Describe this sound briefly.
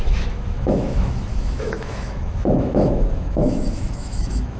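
A marker writing on a board.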